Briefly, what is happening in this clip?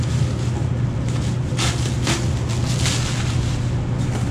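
Foil packing wrap and a plastic bag crinkling and rustling as a part is unwrapped in a cardboard box.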